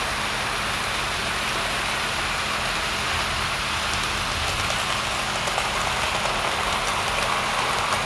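OO gauge model steam locomotive and coaches running along the track: a steady rushing rattle of wheels on rails over a low hum, growing louder near the end as the train comes close.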